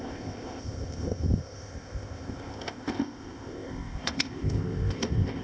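Riding an e-bike, with wind rumbling on the microphone and the electric motor's faint whine drifting in pitch as the speed changes. A few sharp clicks come about four to five seconds in.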